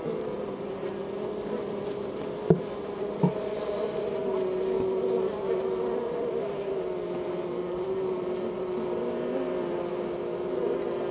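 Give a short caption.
Honeybee colony humming inside the hive: a steady, dense buzz of many workers on the comb.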